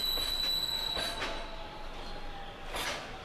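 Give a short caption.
Freight train passing through without stopping.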